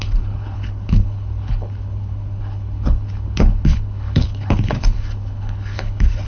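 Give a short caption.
Hands handling cardstock pieces, a roll of adhesive tape and small tools on a worktable.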